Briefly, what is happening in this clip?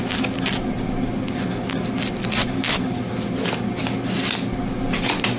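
Paper playing cards being handled and snapped: quick clusters of sharp flicks and slaps, over a steady low hum.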